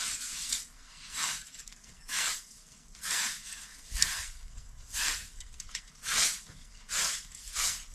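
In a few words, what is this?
scraping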